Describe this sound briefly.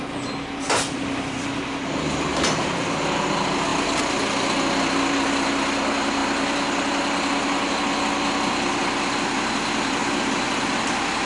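Cabin sound of a 1992 Flxible Metro transit bus under way: its Cummins L10 inline-six diesel and Voith automatic transmission run steadily.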